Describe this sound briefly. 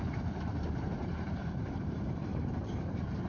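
Large farm tractor's diesel engine running steadily under load as it tows a stone-gathering implement over stony ground, with a rattle and clatter of stones in the machine.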